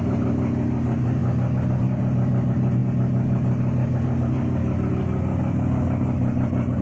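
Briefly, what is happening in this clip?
Rotary (Wankel) engine swapped into a Suzuki Samurai, running steadily at idle with its pitch wavering slightly now and then.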